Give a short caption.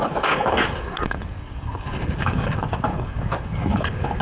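Inline skate wheels rattling and knocking over brick paving stones, with scattered clacks.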